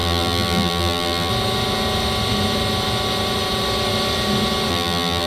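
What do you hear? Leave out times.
Brown & Sharpe Micromaster 618 surface grinder running, its spindle and table feed making a steady whine and hiss as the table traverses.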